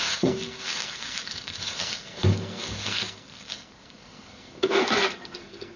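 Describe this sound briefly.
Clear plastic cling film crinkling and tearing as it is unwrapped by hand in irregular crackles.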